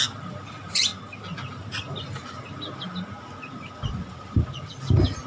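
Small caged parrots, lovebirds among them, chirping busily, with a couple of sharp screeches at the start and about half a second in. Two dull knocks come near the end.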